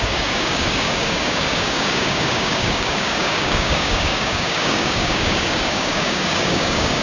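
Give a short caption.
Powerscourt Waterfall, about 120 metres high, plunging onto the rocks and pool at its foot, heard from close under the falls: a loud, steady rush of falling water.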